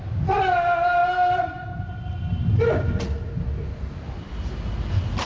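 Honour guard drill: a long drawn-out shouted word of command, a second shorter one, then two sharp cracks about two seconds apart as the guard's rifles are handled in unison to present arms.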